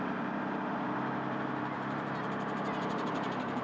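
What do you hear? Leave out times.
Heavy recovery truck's diesel engine running as it tows a double-decker bus away, its note stepping up and down in pitch several times as it pulls off.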